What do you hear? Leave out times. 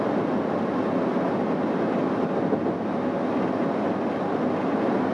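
Steady road noise inside a vehicle cabin at highway speed: an even rush of tyres, wind and engine with no change in level.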